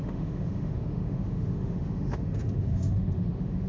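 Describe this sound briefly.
Steady low rumble of a car driving, road and engine noise heard from inside the cabin.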